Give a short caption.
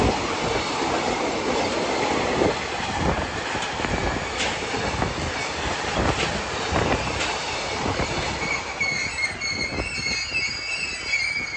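A freight train of empty container flatcars rolls past close by, its wheels clacking rhythmically over the rail joints.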